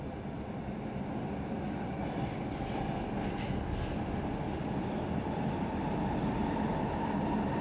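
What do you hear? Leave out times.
Stockholm Metro C6 train heard from inside the passenger car, pulling away and gathering speed.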